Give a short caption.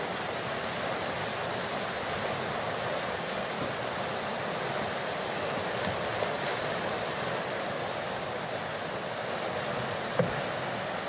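Whitewater rushing steadily through the rapids of a canoe slalom course.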